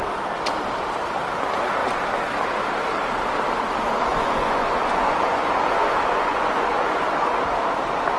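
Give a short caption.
Steady street traffic noise, an even hum with no distinct passes.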